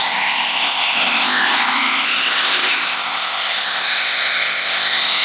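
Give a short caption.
Autocross prototype buggies racing on a dirt track, their engines running hard under load.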